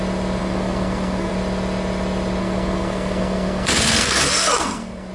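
Impact wrench hammering on a front brake caliper bolt, used without an extension: a loud rattle of about a second, about three and a half seconds in, its motor whine arcing up and down in pitch. A steady machine hum runs underneath.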